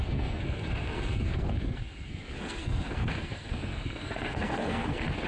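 Santa Cruz mountain bike riding fast over dry, dusty dirt singletrack: a loud, uneven rumble of knobbly tyres and the bike jolting over the trail, mixed with wind buffeting the chest-mounted action camera's microphone.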